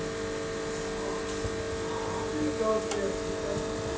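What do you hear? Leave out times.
Steady electrical hum of aquarium equipment, several fixed tones held without change.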